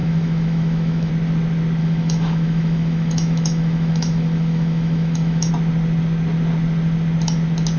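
Computer mouse buttons clicking about ten times, sharp single clicks that bunch together near the end, as the cursor works a software spinner arrow. A steady low electrical hum runs underneath.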